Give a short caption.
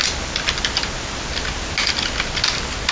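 Typing on a computer keyboard: light, irregular keystrokes a few at a time, with short pauses between.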